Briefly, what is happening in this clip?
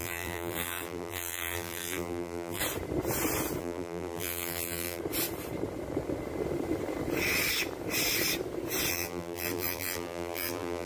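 Aerosol spray cleaner fired through a red extension straw into the ports of an idle air control valve, in many short hissing bursts one after another, some held a little longer, over a steady low background hum.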